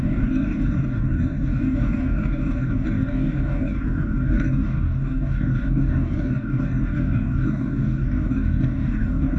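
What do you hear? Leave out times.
Light aircraft's piston engine and propeller running steadily at taxi power, heard from inside the cockpit, with no change in pitch or level.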